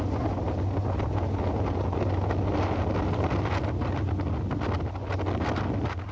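Wind buffeting the microphone over the steady low drone of a boat's engine.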